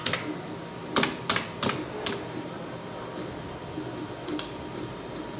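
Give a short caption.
Irregular single clicks at a desktop computer as a website is clicked through.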